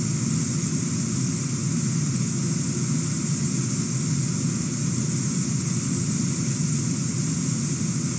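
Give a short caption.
Waterfall rushing: a steady, unchanging rush of water, deep with a hiss on top.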